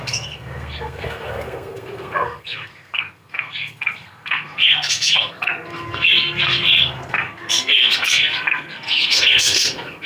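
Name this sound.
birds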